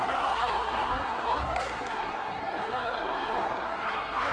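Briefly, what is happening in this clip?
Many indistinct voices talking and calling out, echoing in a large sports hall, with a few dull thuds now and then.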